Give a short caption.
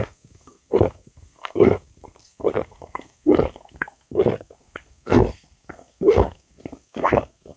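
Gulping swallows of iced Pepsi Zero mango cola drunk from a plastic cup, close to the mic. Softer, uneven gulps and a faint fizzing hiss come first.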